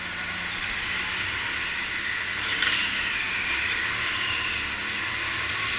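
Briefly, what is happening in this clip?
Sodi rental go-kart driven at speed, heard from on board: the engine runs steadily, its pitch rising and falling through the corners.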